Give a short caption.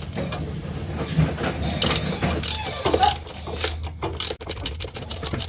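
Ratchet wrench clicking in quick, irregular runs while a fuel filter bolt is tightened.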